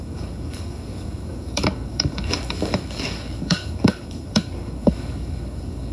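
Sharp clicks and light knocks of plating by hand: bamboo skewers, small plates and a ramekin handled on a granite countertop, in a quick cluster from about one and a half to four and a half seconds in, with one more faint click near the end.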